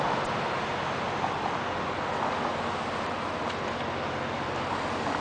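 Steady, loud street traffic noise, with vehicles running close by.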